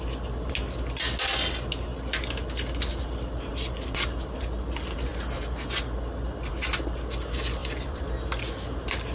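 Light clicks and taps of sliced ginger, whole black peppercorns and bay leaves being dropped onto a raw pork shoulder in an enameled cast-iron pot, with a louder rustling clatter about one and a half seconds in, over a low steady hum.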